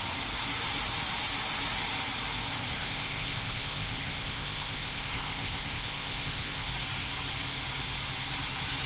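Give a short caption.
Large band sawmill running steadily: a low machine hum under a continuous high hiss.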